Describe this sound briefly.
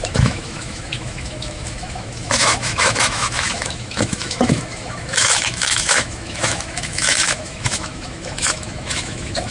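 Ripe jackfruit being cut with a knife and pulled apart by hand: the sticky flesh tears with wet clicks and smacks as the segments and bulbs are pried loose. It comes in spells with short pauses between.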